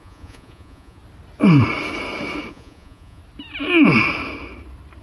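A man gives two straining vocal sighs, each falling in pitch, about one and a half and four seconds in, as he lifts the heavy lathe carriage by hand. The second is the louder.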